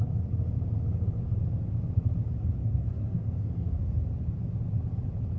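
Low, steady rumble of a vehicle engine idling.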